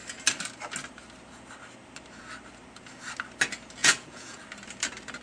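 Metal electrode plates of a dismantled HHO cell being handled: scattered light metallic clicks and taps, with a louder clink about four seconds in, and some rubbing of fingers on the plate surfaces.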